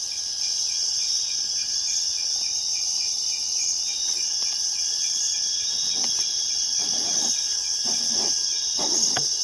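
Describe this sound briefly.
Night chorus of crickets and other insects: a steady high trill overlaid with several regularly pulsed calls, and a thin tone that drops out and returns a few times.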